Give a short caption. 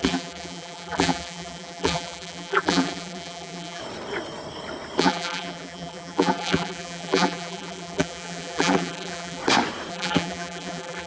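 Kimbolton Leto's Charm 84-shot cake, a quiet display in a box, firing shot after shot.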